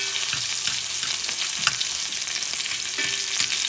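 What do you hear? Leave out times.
Ostrich steak sizzling in sunflower oil and butter in a small cast-iron skillet while it is basted with a spoon: a steady frying hiss with a few light clicks of the spoon against the pan.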